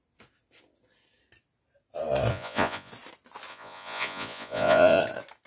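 Wrapped present being picked up and handled, its wrapping paper rustling and crinkling, starting about one and a half seconds in. Twice over it a man makes a short wordless voiced sound.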